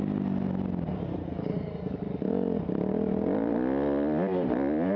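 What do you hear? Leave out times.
Motocross bike engine revving hard and falling back again and again as the rider accelerates, shifts and rolls off around the dirt track, heard from a helmet-mounted camera.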